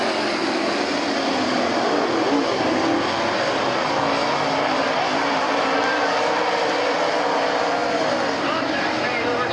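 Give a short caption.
A field of dirt late model race cars racing, their V8 engines running hard throughout, with pitch rising and falling as the cars accelerate and pass.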